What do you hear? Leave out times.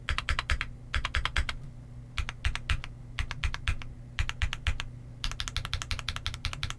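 Typing on a Luminkey80 aluminium tenkeyless mechanical keyboard with Gateron Sylva switches and double-shot PBT keycaps. It starts with fast continuous typing.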